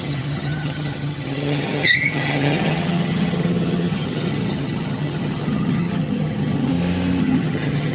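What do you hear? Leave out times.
Car engines revving and accelerating away, the pitch climbing and falling again and again as they pull through the gears.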